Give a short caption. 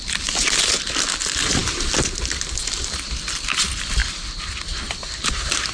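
Dry leaf litter rustling and crackling under gloved hands, with scattered sharp clicks and snaps, as wild mushrooms are picked from the forest floor and trimmed with a knife.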